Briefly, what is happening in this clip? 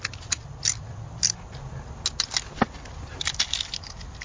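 Irregular clicks and clatter of hand tools and plastic ignition-coil parts being handled on top of an engine, in sped-up footage.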